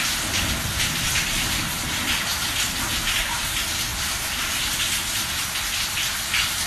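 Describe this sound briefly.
Steady rain falling in a thunderstorm, with single drops hitting close by over an even hiss.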